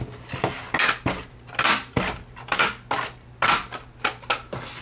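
Sharp plastic clicks and snaps from hands handling trading-card packaging and a clear plastic card case: a quick series, the loudest about once a second.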